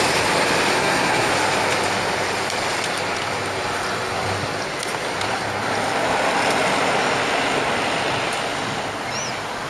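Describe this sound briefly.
Road traffic passing on an asphalt highway.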